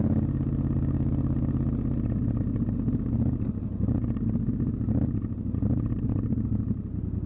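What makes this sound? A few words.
motorcycle engine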